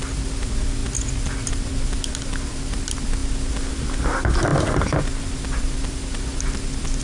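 Small plastic toy pieces clicking and knocking as they are handled and fitted together, with a denser cluster of knocks about four and a half seconds in.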